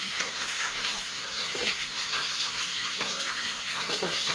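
Steady rushing water noise, like running or pouring water.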